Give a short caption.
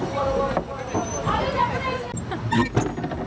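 Voices talking over steady background noise.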